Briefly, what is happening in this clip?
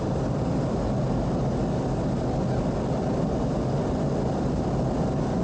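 Steady cabin drone of a Boeing 717 climbing after takeoff: its two rear-mounted Rolls-Royce BR715 turbofans and the rush of air over the fuselage, heard from inside the passenger cabin.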